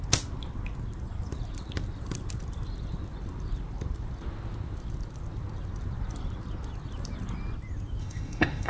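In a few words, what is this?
ambience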